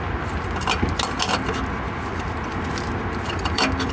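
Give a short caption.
Scattered metallic clinks and rattles of a band-type oil filter wrench against a new spin-on oil filter as it is tightened a quarter turn past finger tight, over a steady low hiss.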